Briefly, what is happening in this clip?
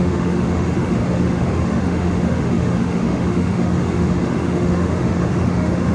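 A motor or engine running steadily with a constant low hum, loud and even throughout.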